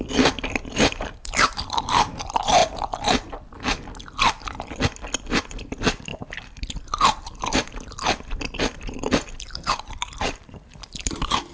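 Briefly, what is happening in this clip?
Close-miked chewing and crunching of food in the mouth, including bites of crisp seasoned green onion: repeated crunches with moist mouth sounds.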